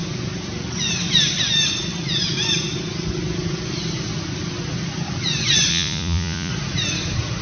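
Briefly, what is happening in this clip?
Steady low engine rumble of passing motor traffic.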